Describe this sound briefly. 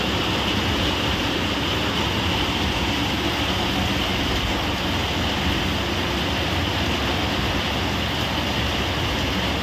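Heavy rain mixed with hailstones pelting a paved courtyard.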